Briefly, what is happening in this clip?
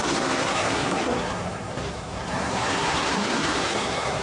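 Small, gentle waves of the Gulf of Mexico lapping and washing onto a sandy beach.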